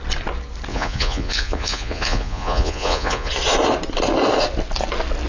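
Close-miked eating: a man biting, tearing and chewing chicken, with many short wet clicks and smacks and a louder noisy stretch about four seconds in.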